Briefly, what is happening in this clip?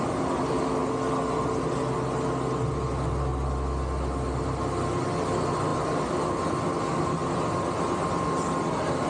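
Steady machinery drone of an Intamin rapid river ride's station, a constant hum with several held tones.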